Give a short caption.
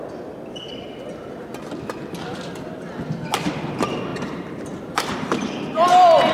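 Badminton rally: a few sharp cracks of rackets striking a shuttlecock.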